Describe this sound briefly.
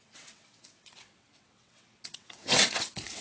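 A cardboard case of trading-card boxes being torn open and handled.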